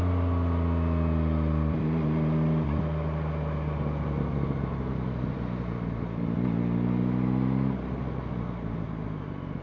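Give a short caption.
Yamaha MT-09's 890 cc three-cylinder engine under way.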